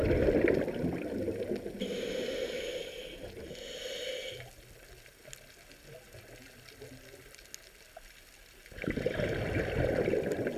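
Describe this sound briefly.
A scuba diver's breathing through a regulator.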